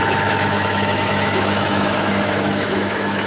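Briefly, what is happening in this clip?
DTF (direct-to-film) printer running: a steady machine hum of motors and fans.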